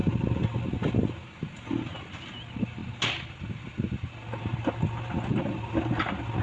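JCB 3DX backhoe loader's diesel engine running steadily as the backhoe arm works among rocks, with repeated knocks and scrapes of stone and a sharp clank about three seconds in.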